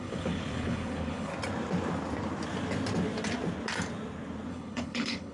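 Small clicks and clatter from handling the plastic drum and toner unit of a Brother laser printer with a screwdriver, with a sharper click about three and a half seconds in and a few more clicks near the end.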